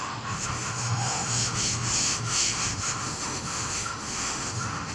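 Gloved hand rubbing a white wipe back and forth across a wood-grain table top, a dry hissing swish made of repeated quick strokes.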